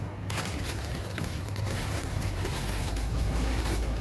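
Black plastic delivery bag crinkling and rustling as it is handled and pulled open by hand, with irregular small crackles.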